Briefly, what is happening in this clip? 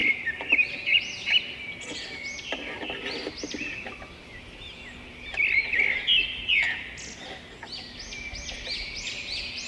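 Claw hammer driving nails into wooden planks and a window frame, in several bursts of quick, ringing strikes. Birds chirp faintly in between.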